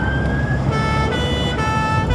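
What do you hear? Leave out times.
Fire engine siren heard from inside the cab.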